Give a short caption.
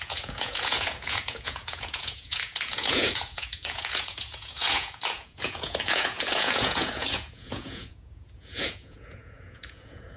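Foil booster-pack wrapper being torn open and crinkled.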